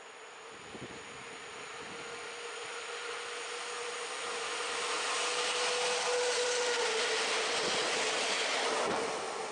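Three coupled PKP Intercity EP07 electric locomotives running light through a station. Their rumble and rail noise swell as they approach, are loudest as they pass about five and a half to eight and a half seconds in, then fade, with a steady hum that dips slightly in pitch as they go by and scattered clicks of wheels over rail joints.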